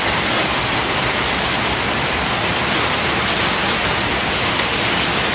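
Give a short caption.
Steady heavy rain, with thunder.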